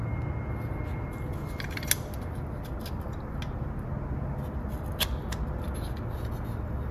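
A few sharp metallic clicks and light rattles as a rusty door latch assembly is handled and worked out of a 1975 International Scout II's steel door, over a low steady hum.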